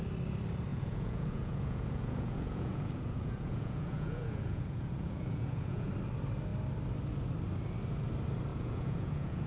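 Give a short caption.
Wind buffeting the microphone while riding a Yamaha Sniper 150, with its single-cylinder four-stroke engine running underneath. The engine's pitch rises and falls as the speed changes.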